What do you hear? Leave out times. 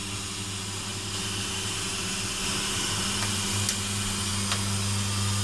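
Automatic stainless steel sink seam welding machine running as its torch travels along the bowl seam: a steady electrical hum under an even high hiss.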